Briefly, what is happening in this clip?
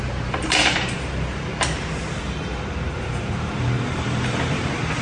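Chopsticks knocking and scraping against a steel cooking pot a few times.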